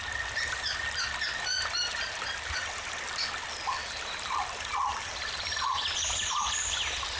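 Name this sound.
river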